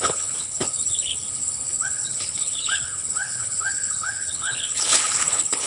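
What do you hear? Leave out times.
Steady high-pitched drone of insects.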